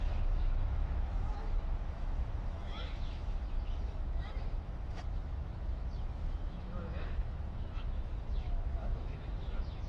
Schinkestraße, Berlin - playground ambience
playground Schinkestr. ambience in pandemic lockdown
(Sony PCM D50, AOM5024)